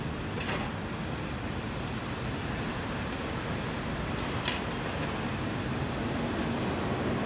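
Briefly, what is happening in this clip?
Steady city street traffic noise, a continuous rush of passing vehicles.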